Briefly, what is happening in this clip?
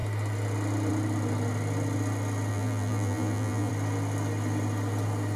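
Boxford metal lathe running with a steady motor hum while a carbide tool turns aluminium, the chuck spinning at a constant speed.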